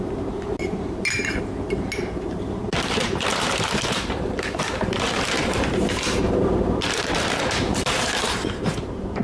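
Thin white paper bakery bag crinkling and rustling in repeated bursts as a croissant is pulled out of it.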